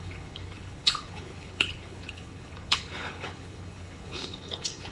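A person eating king crab meat, chewing with a few sharp wet mouth smacks, the clearest about one, two and three seconds in.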